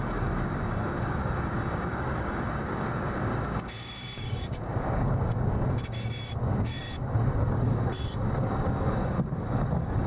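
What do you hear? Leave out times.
Light aircraft cabin noise on final approach, engine and airflow.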